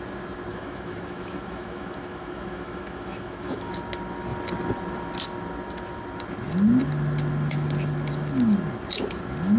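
Small hand screwdriver driving small screws through a 3D-printed headlight bezel into a finned aluminium heat sink, heard as faint scattered ticks and scrapes over a steady hum. About six and a half seconds in, a louder low hum-like sound rises in pitch, holds for about two seconds, then falls. It comes again near the end.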